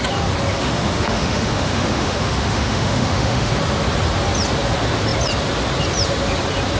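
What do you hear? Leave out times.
Outdoor ambience beside a fishing pond.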